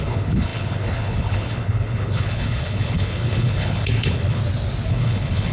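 A steady low hum, like a fan running, under light handling noise from a circuit board and tools on a workbench. There are sharp clicks right at the start and two more about four seconds in.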